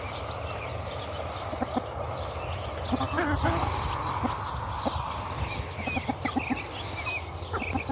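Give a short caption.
Chickens feeding, with many soft pecking clicks at watermelon and shredded cabbage over a low, steady rumble.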